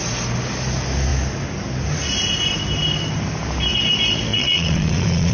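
Road traffic: a motor vehicle's engine gives a steady low hum, growing a little louder near the end. Short high chirps sound twice, about two and four seconds in.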